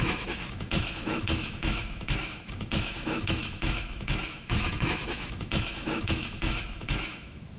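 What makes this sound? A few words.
knocking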